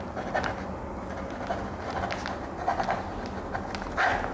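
Pen writing on a notebook page: faint scratching with small ticks as the strokes are made, and one brief louder sound near the end.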